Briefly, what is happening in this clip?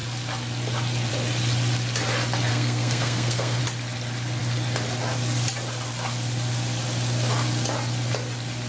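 A metal spoon stirring and scraping in a wok of sardines simmering in tomato sauce, with scattered clicks of the spoon against the pan over the sauce's steady sizzle. A steady low hum runs under it all.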